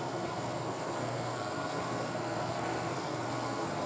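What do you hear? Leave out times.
Cabin noise of a Boeing 747-400 taxiing after landing, heard inside the cabin beside the wing: its GE CF6-80C2 engines running at low taxi power over the steady rumble of the rolling gear.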